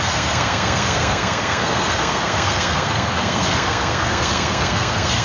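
Freight-train tank cars rolling past, a steady noise of steel wheels on the rails.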